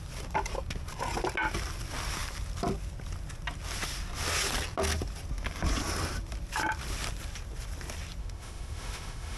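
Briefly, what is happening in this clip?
Thin foam packing wrap rustling and crinkling as it is pulled off and bunched up around wooden fir boards, with scattered light knocks and clicks as the boards are handled.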